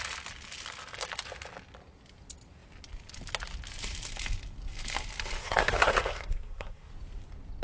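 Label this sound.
gravel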